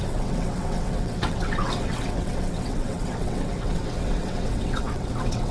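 Water dripping faintly in a small 3D-printed tabletop water fountain: a handful of separate drops at uneven intervals over a low steady hum.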